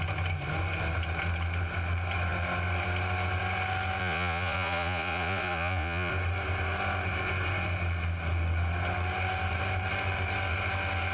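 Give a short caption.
Mini stock race car's four-cylinder engine heard from inside the cockpit, running hard at racing speed.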